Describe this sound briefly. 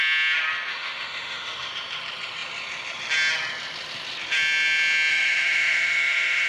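Model passenger train running on the layout with a steady high-pitched whine.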